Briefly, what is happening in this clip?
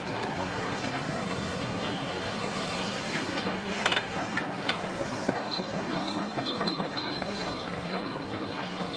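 Caterpillar 345 excavator's diesel engine running steadily under load while its bucket scrapes and clatters through concrete rubble.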